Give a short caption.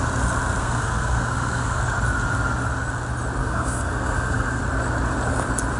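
Steady low traffic rumble, with a few short, harsh monk parakeet calls scattered through it.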